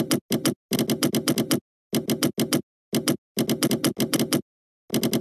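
Typing on a computer keyboard: short bursts of rapid keystrokes, with dead silence between the bursts.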